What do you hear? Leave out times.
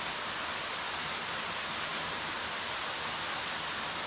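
Rain falling steadily on a swimming pool, an even, unbroken hiss.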